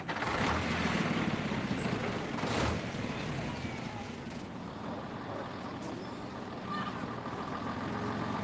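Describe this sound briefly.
Vintage AEC lorry engines running as the lorries move slowly past.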